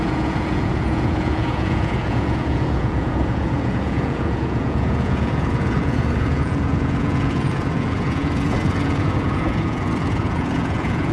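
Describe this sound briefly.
Diesel-hauled passenger train rolling past close by, its wheels rumbling steadily on the rails.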